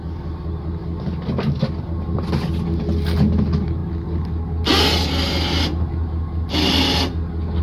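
Electric hoist motor run from a handheld remote in two short bursts, about a second and then about half a second, taking up the lifting chain on a diesel cylinder head. A few clanks and rattles come before, over a steady low hum.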